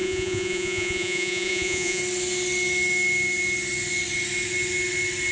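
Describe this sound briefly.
Several Numatic Henry and Hetty vacuum cleaners running together with a loud, steady whine.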